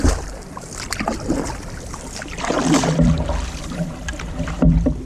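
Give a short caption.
Canoe paddle strokes: the blade pulling through lake water with splashes and drips, and water washing along the hull, in an uneven rhythm with a few louder thumps.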